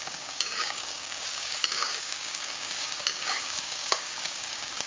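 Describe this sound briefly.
Eggs, sausage and peppers frying in oil in a black wok.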